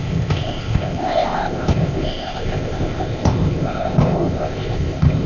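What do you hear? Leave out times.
Volleyball being struck by hands during a rally.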